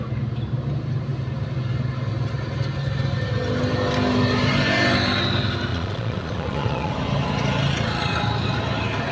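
Motor vehicle engine running with a steady low hum. It grows louder about halfway through and again a little later, as traffic passes on the road.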